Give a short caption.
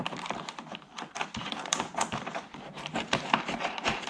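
Dense, irregular small clicks and taps of fingers fitting a bolt and washer by hand into the underside of a C7 Corvette's front splitter.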